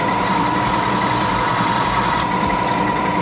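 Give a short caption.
Vertical knee mill's spindle running with a steady whine while a drill bit is fed into metal angle held in the vise.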